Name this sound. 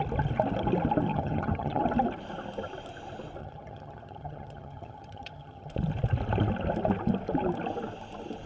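scuba bubbles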